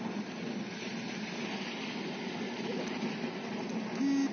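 Strong dust-storm wind rushing over the microphone. A vehicle horn honks briefly near the end.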